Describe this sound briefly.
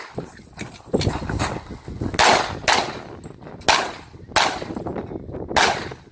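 Pistol shots fired in a practical shooting course of fire: about ten sharp cracks, some single and some in quick pairs, spaced unevenly as the shooter moves between positions.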